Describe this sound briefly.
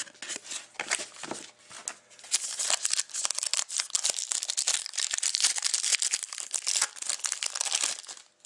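Foil wrapper of a Panini Certified hockey card pack being torn open and crinkled.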